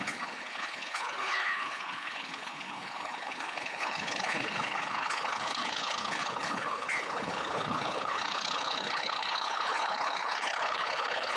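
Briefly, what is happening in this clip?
Diesel locomotive working a train of coaches past: its engine sound builds, with a high whine that rises in pitch as it nears.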